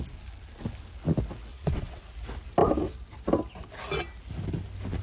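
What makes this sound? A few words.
blowtorch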